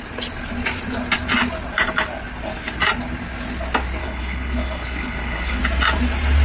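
Knife cutting into a layered sponge cake in a glass baking dish: scattered sharp clicks as the blade taps the glass, over a low rumble that grows louder near the end.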